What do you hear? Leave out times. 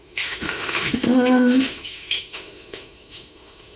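Light rustling, tapping and small clicks of paper being handled.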